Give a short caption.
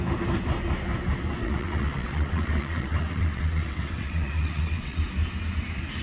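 Loaded coal train's hopper cars rolling past, steel wheels clicking over rail joints.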